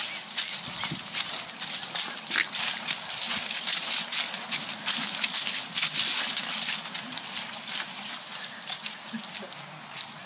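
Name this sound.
footsteps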